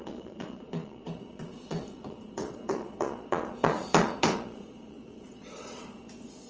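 Metal spatula chopping down through set kazandibi and striking the bottom of an aluminium baklava tray: a run of about a dozen quick taps, about three a second, growing louder and stopping about four and a half seconds in.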